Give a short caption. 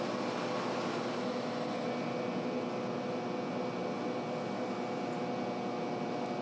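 Branson Benchmark ultrasonic aqueous cleaning line running through its program: a steady machine hum with a high whine that cuts in and out several times.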